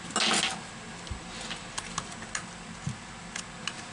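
Small, irregular clicks and taps from handling a smartphone and a precision screwdriver while taking out its screws, with one brief louder scrape about half a second in.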